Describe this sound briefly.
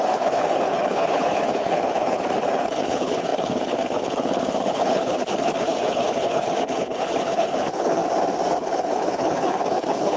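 Steady drone of a helicopter's engine and rotor, heard from inside the cabin.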